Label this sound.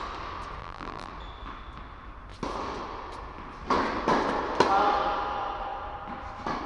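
tennis ball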